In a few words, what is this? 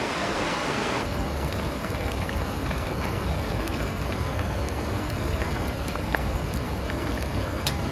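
frying food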